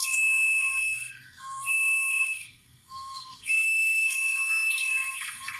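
Several small children blowing toy bird whistles together: overlapping steady whistle tones, one lower and one higher, starting and stopping, with a warbling trill above them. The whistling drops away briefly twice.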